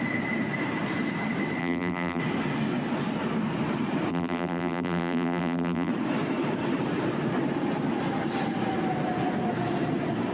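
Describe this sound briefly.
Lisbon Metro train running in along the platform, a steady loud rumble of wheels on rail.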